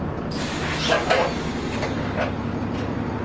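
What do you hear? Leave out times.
Inside an ADL Trident 2 double-decker bus with an Enviro 400 body on the move: steady engine and running hum.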